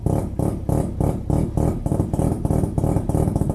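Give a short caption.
Bridgeported Mazda 13B-REW two-rotor rotary engine running at a rough, low idle.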